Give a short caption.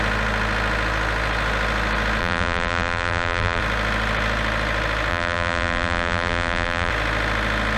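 Large diesel generator set running steadily.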